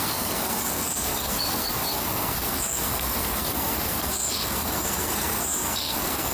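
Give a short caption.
Lakeside morning ambience.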